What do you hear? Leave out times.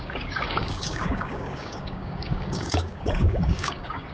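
Wooden Greenland paddle blades dipping into calm sea water with each stroke, giving irregular small splashes and drips trickling off the blades.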